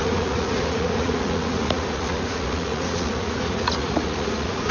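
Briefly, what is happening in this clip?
Swarm of honeybees buzzing around a hive box in a steady, dense hum, with a few faint clicks.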